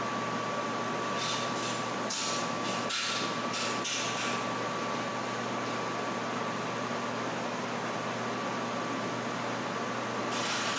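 Steady mechanical hum with a constant thin high tone, broken by a cluster of short, sharp hissing sounds about one to four seconds in and two more near the end.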